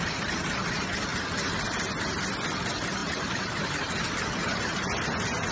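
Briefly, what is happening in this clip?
High-speed bottle cartoning machine running: a steady, dense mechanical clatter and whir from its conveyor and carton-packing mechanism.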